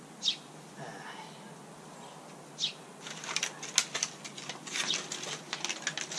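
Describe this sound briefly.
Light handling noise while planting: scattered short clicks.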